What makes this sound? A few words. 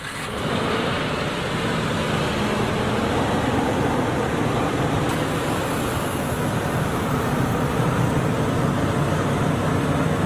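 truck engine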